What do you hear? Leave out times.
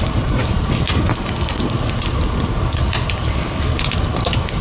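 Open wood campfire burning, its wood crackling and popping in irregular sharp snaps over a steady low rumble of flame.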